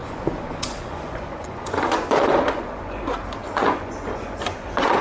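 Handling noise: a few short clunks and scrapes of equipment being moved about, the loudest about two seconds in.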